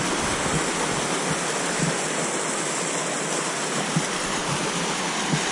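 Steady rushing hiss of a rocky mountain stream, with a few soft low thumps scattered through it.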